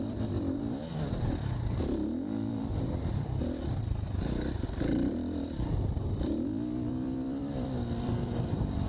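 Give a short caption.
KTM 350 XC-F dirt bike's single-cylinder four-stroke engine, heard close up, revving up and dropping back over and over as the rider works the throttle and gears on a hilly trail.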